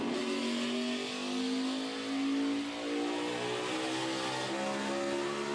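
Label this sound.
race car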